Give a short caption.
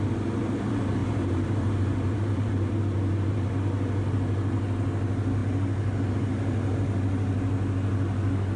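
Diamond DA42 Twin Star's twin engines and propellers heard inside the cabin: a steady, loud low drone on approach to landing.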